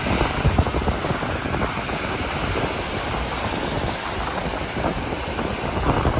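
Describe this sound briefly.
Wind buffeting the microphone over the steady wash of ocean surf.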